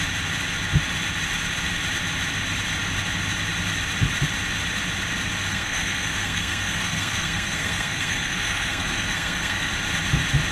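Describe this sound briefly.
Jump plane's engines running steadily, heard from inside the cabin.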